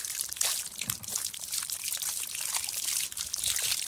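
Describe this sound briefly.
Rainwater pouring out of the open end of a plastic downpipe and splashing onto a stone slab, a continuous spatter of drops.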